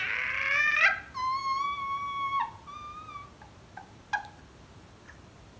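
A woman laughing hard, the laughs rising into one long, steady high-pitched squeal and a shorter second one. After that comes a single soft tap.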